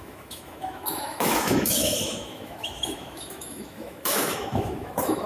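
Badminton rackets striking the shuttlecock in a rally: two loud hits about three seconds apart, with lighter hits and taps between, echoing in the hall.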